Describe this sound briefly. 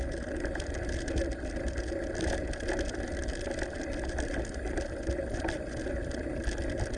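Steady rumble and rattle of a mountain bike riding over a cobbled and gravel track, picked up by a camera carried on the bike, with wind buffeting the microphone. Scattered sharp knocks come from bumps.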